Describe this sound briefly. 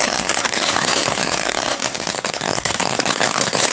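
BA519 Hot Roll Fountain, a ground fountain firework, spraying sparks with a continuous hiss and dense crackling.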